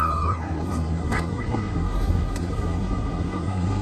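A brief high-pitched whine, held and then falling away under a second in, over a steady low background hum.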